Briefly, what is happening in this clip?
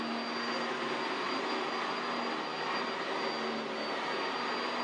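Sanitaire SC679J upright commercial vacuum cleaner, fitted with a Vibra-Groomer II brush roll, running steadily as it is pushed over carpet, with a thin high whine over the motor and airflow noise.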